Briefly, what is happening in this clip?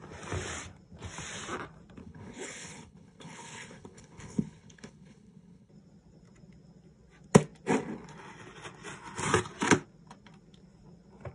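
Knife blade scraping and slicing through packing tape on a corrugated cardboard box, in irregular rasping and tearing strokes, with the box handled and turned over on a wooden table. A few sharp knocks.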